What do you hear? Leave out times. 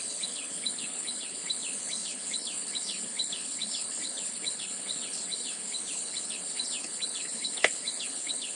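Outdoor insect chorus.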